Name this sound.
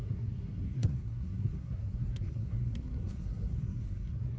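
car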